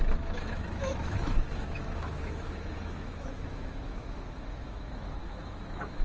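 Cars rolling slowly over a broken, gravelly, potholed road, engine and tyre noise. The rumble grows louder near the end as another car comes close.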